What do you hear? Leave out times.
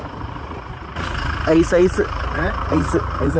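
A man talking over the steady hum of a car engine running.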